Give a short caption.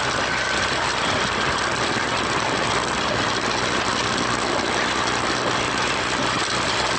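Steady running noise of a small vehicle riding along a concrete lane: a low hum under an even rush of road and air noise.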